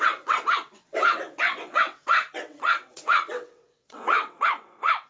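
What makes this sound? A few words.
dog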